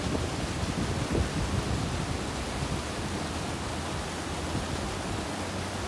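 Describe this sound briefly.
White water rushing and splashing over shoreline rocks.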